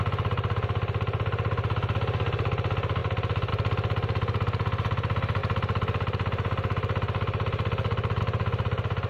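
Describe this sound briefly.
Single-cylinder diesel engine of a two-wheel hand tractor running steadily under load while its rear rotary tiller works the soil.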